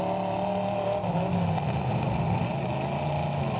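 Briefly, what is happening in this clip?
Several demolition derby cars' engines revving up and falling back again and again, overlapping one another.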